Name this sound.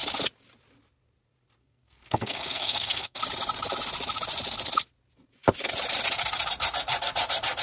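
sandpaper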